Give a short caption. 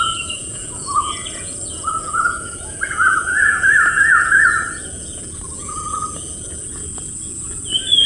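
House sparrows chirping, single chirps and quick repeated runs of chirps.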